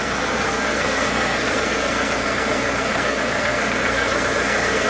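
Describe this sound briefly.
Mercedes-Benz OM646 2.1-litre four-cylinder common-rail diesel idling steadily, with no revving.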